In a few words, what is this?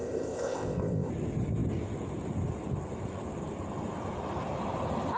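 shout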